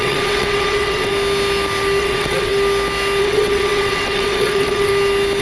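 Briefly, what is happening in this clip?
Steady flight-deck noise of a Boeing jetliner on short final and landing: an even rush of air and engine noise under a constant hum, typical of the aircraft's 400 Hz electrical system.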